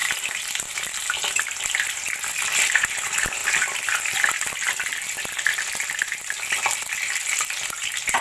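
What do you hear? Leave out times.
Gram-flour-battered green chilli pakoras deep-frying in hot oil in a kadai: a steady sizzle with dense crackling. A metal spatula gives occasional clicks and scrapes against the pan as the fritters are turned.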